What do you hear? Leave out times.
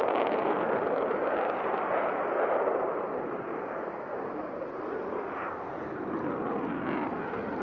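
The twin General Electric F404 turbofan engines of a Swiss F/A-18C Hornet jet fighter in display flight, a continuous loud jet roar.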